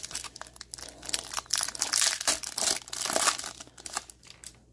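Foil wrapper of an Upper Deck AEW trading-card pack being torn open and crinkled by hand: a dense crackling rustle, loudest around two to three and a half seconds in, that dies away near the end.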